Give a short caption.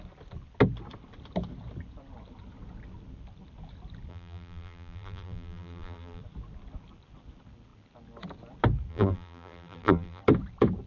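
Small boat out on the sea, with a steady low sloshing of water around the hull. Sharp knocks break through it.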